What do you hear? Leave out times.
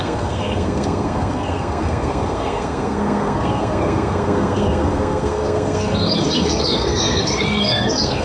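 Garden songbirds chirping and twittering over a steady background hiss.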